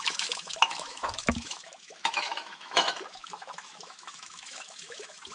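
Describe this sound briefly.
Water running and splashing.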